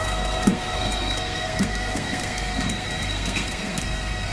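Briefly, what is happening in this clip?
Palax KS 35 firewood processor running.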